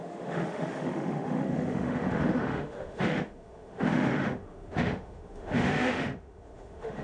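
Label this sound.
RC car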